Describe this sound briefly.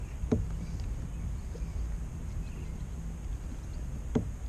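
Handling noises in a kayak as a bass is worked on a measuring board: a few faint clicks.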